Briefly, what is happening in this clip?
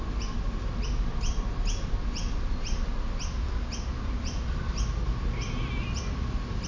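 An animal calling.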